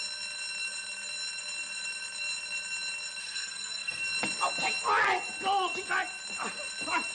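Wall-mounted electric fire alarm bell ringing continuously, a steady metallic ring at an even level. Voices start talking over it about halfway through.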